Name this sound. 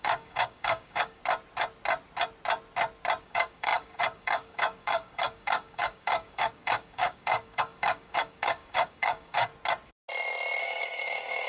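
clock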